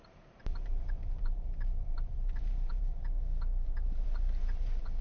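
Kia Seltos turn-signal indicator ticking steadily, about three ticks a second, over a loud low rumble inside the car's cabin that starts suddenly about half a second in.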